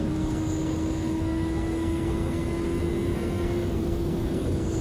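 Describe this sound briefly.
Kawasaki ZXR250 inline-four engine running at high revs while riding at speed, with heavy wind roar on the microphone.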